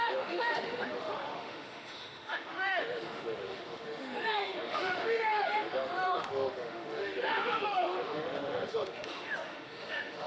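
Voices of players and coaches calling and shouting to each other across a football pitch during play, several at once.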